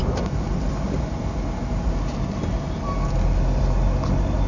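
Maruti Suzuki Baleno hatchback with its 1.2-litre petrol engine driving along at road speed, heard from inside the cabin as a steady low rumble of engine and tyre noise.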